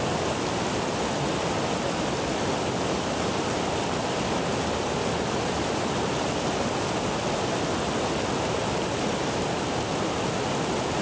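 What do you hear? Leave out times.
Rushing river water: a steady, unbroken rush of flowing water.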